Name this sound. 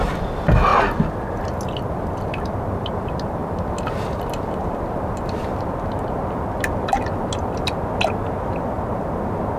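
utensils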